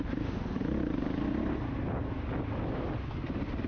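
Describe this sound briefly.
Off-road dirt bike engine heard from on board, revving up and down continuously as the rider works the throttle on a rough trail.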